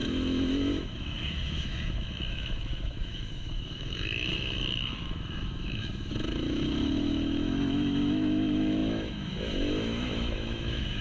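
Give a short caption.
2019 Kawasaki KX250 four-stroke single-cylinder motocross engine ridden hard, heard close from the bike. The revs climb and drop off several times as the rider accelerates and shifts along the track.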